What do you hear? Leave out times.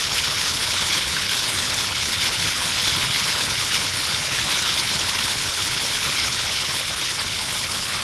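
Hail falling hard on gravel-surfaced paving slabs and lawn: a dense, steady clatter of hailstones striking the ground.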